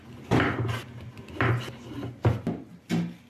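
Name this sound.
knife chopping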